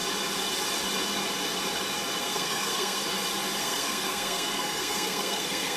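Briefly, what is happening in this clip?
BR Standard Class 4MT 2-6-0 steam locomotive standing and letting off steam: a steady hiss with several faint whistling tones in it, unbroken throughout.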